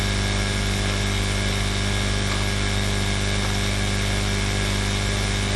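Steady low electrical hum with a faint hiss underneath, unchanging throughout: mains hum picked up in the recording chain.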